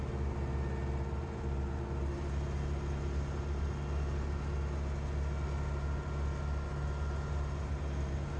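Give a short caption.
Ursus C-360 tractor's diesel engine running steadily under load while pulling a field cultivator, heard from inside the cab.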